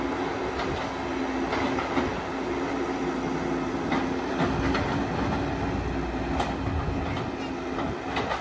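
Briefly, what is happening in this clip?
Caterpillar 312 hydraulic excavator's diesel engine and hydraulic pump running under load while digging soil, a steady drone with a held hum.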